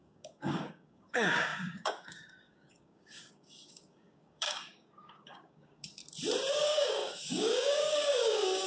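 Scattered metal clicks and clinks of a ratchet and wrench on the alternator mounting and belt tensioner. About six and a half seconds in, a louder wavering wail starts, rising and falling in pitch about once a second, with a hiss behind it.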